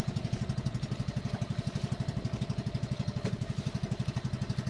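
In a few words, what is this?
boat engine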